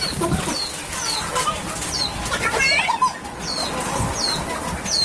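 A small bird repeating a short high chirp that falls in pitch, about three calls every two seconds, over steady rain. A few other brief calls come in about two and a half seconds in.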